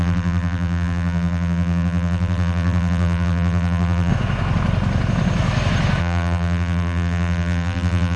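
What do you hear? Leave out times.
Boeing CH-47F Chinook on the ground with both tandem rotors turning and its two T55 turboshaft engines running. A loud, steady low drone with a thin, even high whine above it.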